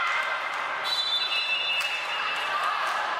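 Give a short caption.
Women's volleyball rally in a gymnasium: players and spectators shouting and calling in high voices through the play, with short sharp hits of the ball on hands and floor.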